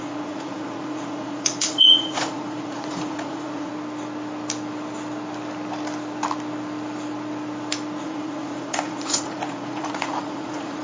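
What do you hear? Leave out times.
Small plastic beads clicking and rattling as hands pick through a plastic bead box, in scattered light clicks.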